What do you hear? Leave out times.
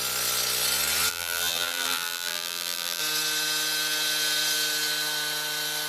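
Gas-powered handheld cut-off saw running.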